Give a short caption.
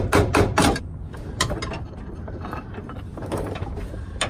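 Ratchet wrench clicking in rapid, even runs as it works the clamp bolt out of the steering shaft's splined coupler at the steering gear.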